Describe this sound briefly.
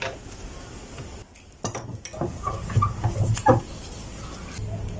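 Small metal clicks and scrapes as pliers turn a nut down against a washer on a threaded steel rod.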